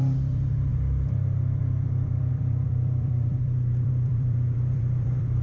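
Subaru Impreza WRX STI's turbocharged flat-four engine heard from inside the cabin, a steady low drone at constant revs while driving.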